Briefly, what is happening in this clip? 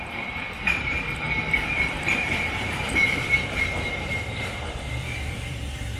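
City street traffic.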